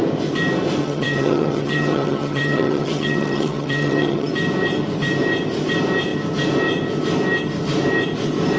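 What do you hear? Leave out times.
Dance soundtrack.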